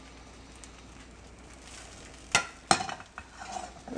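Beaten eggs sizzling softly in butter in a hot stainless steel pan, the moisture boiling off under them and keeping them from sticking. About two and a half seconds in, a plastic spatula knocks twice against the pan and then scrapes across it, spreading the eggs.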